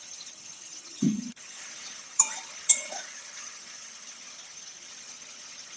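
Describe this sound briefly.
Ridge gourd pieces sizzling gently in oil in a wok as a metal spatula stirs them.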